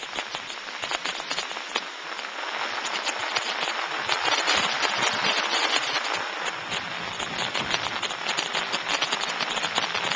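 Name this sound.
rain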